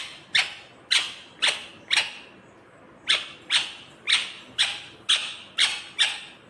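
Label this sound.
parrot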